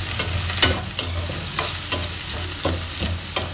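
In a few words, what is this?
frying pan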